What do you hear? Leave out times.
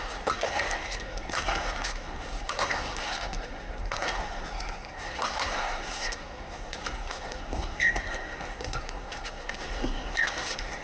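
Badminton rally.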